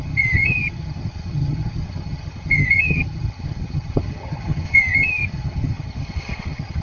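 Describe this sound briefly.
Common quail calling.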